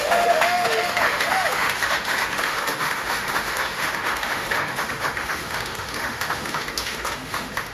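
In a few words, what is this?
applause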